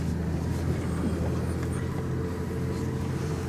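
A car engine and road noise heard from inside the cabin while driving, a steady low drone.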